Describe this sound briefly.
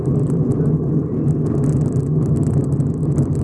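Subaru rally car's engine running at speed on a gravel stage, heard from inside the cabin, with loose gravel constantly crackling against the underbody.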